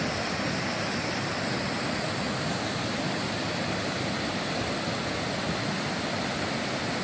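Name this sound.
waterfall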